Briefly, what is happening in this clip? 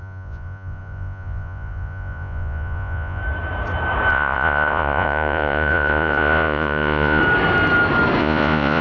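Twin-engine Boeing 737 MAX jet taking off at full thrust.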